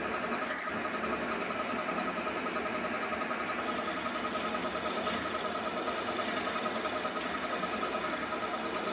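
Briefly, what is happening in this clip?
Milling machine spindle driving a drill through a steel block, running loud and steady while it cuts.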